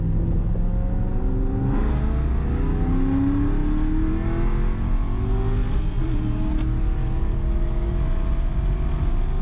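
Ford FG Falcon XR8's 5.4-litre V8 under hard acceleration. The engine runs at a steady rumble, then about one and a half seconds in it gets louder and its note climbs steadily in pitch for several seconds.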